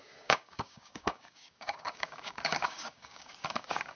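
Cardboard toy box being opened by hand: a few sharp clicks as the flaps and tabs are worked loose, then rustling and crinkling of the cardboard and plastic insert from about two seconds in.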